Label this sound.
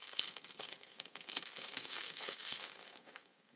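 plastic packaging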